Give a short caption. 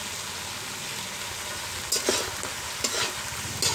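Pork curry frying and sizzling in a metal wok while a metal spatula stirs and scrapes it.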